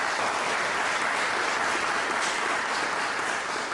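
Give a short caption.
The last chord of a Salani grand piano dies away.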